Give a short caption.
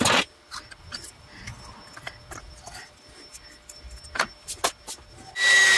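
A hand back saw cutting a wood block in two short spells of strokes, a few clicks.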